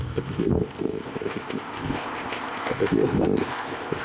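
Wind buffeting a handheld camera's microphone while walking outdoors: an uneven low rumble that swells in gusts, strongest about a second in and again near the end.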